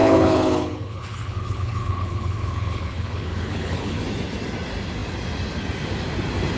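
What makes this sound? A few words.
freight train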